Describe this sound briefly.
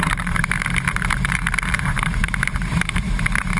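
Flat-nose school bus engine running steadily under way around a dirt race track, heard from inside the cab: a loud, unbroken engine and road noise with no let-up.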